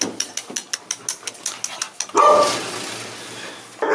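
A dog barks twice, once about halfway through and again near the end, each bark sudden and loud then tailing off. Before the first bark comes a quick run of sharp clicks, about six a second.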